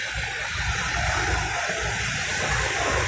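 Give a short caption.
Road vehicles on a wet road: a steady hiss of tyres and traffic.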